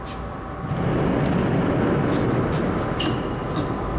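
A vehicle passing: a rumble that swells about a second in and fades near the end, with a few light clicks, over a steady hum.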